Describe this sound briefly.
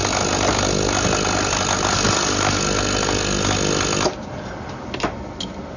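Small power tool running steadily at a constant pitch.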